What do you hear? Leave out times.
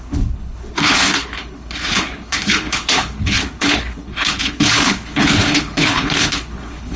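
Irregular clicking and clattering of hand tools and metal furnace parts being handled, many short sharp clacks at uneven intervals.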